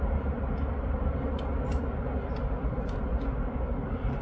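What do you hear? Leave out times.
Steady low rumble of road traffic passing through a junction.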